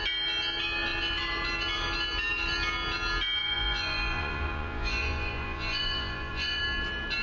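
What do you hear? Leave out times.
Russian Orthodox church bells ringing a peal (perezvon).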